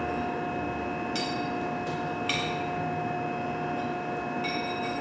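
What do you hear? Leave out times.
Steel tools and a steel adapter ring handled on a hard floor.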